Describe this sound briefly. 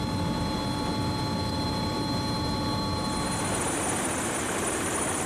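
Helicopter turbine and rotor running.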